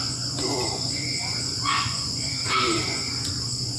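Steady chorus of crickets chirring, with a man's short, strained breaths or grunts of effort coming four times as he lifts a homemade barbell.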